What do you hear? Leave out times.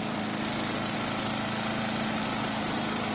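Troy-Bilt 6.5 HP wood chipper's Briggs & Stratton Intek I/C single-cylinder engine running steadily at speed, with a constant hum and hiss.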